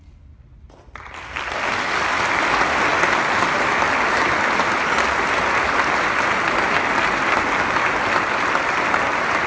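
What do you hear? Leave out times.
An audience applauding.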